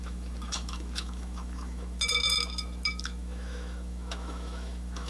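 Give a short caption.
Close-miked crackling and snapping of a cooked shellfish shell being pulled apart by hand.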